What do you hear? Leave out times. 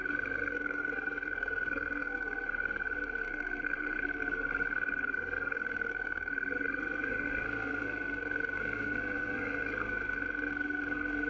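Off-road vehicle engine running at a steady, unchanging speed while the vehicle rides along a dirt trail.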